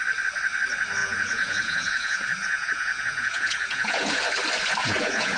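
Night chorus of insects and frogs from a pond: a steady, fast-pulsing shrill at one pitch. About three and a half seconds in, a louder rush of splashy noise lasts a second or so.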